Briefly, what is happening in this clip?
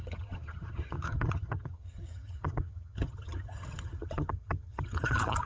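Water sloshing, splashing and gurgling around a diver's handheld camera, with irregular knocks and scrapes and a steady low rumble of water moving over the housing.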